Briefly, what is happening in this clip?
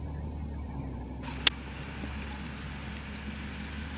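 Case IH Puma 210 tractor's six-cylinder diesel running steadily as it hauls a loaded slurry tanker, a low even drone.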